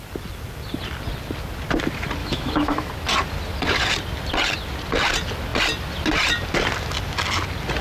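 Scattered knocks and scrapes from handwork at a metal drum of sieved loam being mixed into clay mortar. They start about one and a half seconds in and come irregularly, one or two a second.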